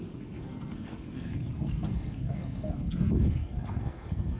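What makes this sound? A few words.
wind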